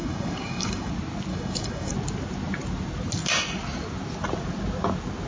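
Small clicks and knocks from handling kitchen things at a worktable over a steady low hum, with one sharp knock about three seconds in.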